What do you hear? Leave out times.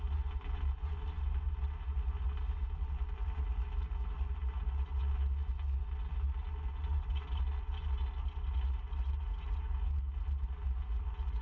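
ATV engine running steadily, with a heavy low rumble.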